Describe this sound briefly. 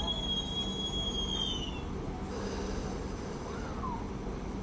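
Hong Kong MTR Light Rail train running into a stop.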